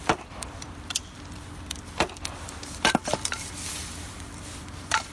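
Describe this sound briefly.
Small hatchet splitting thin firewood sticks into kindling: many sharp wooden chops and knocks as the blade bites and the stick is struck down on a wooden chopping block, in irregular runs of a few strikes.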